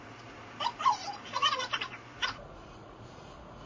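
The trimmer of a Schick Hydro Silk TrimStyle razor, run on a AAA battery, switches on about two and a half seconds in and runs with a faint, steady high whine. Before that come a few short wordless vocal sounds from the person trying to start it.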